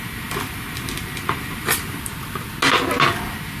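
Light clicks and taps of metal tools against a small LED circuit board during desoldering: a few faint ticks, then two sharp clicks close together about three seconds in.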